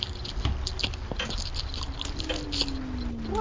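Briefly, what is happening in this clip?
Experimental sound collage of layered samples.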